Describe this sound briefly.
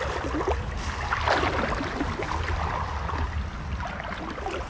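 Wading through a shallow creek: irregular swishing splashes of water around the legs with each step, over a low steady rumble.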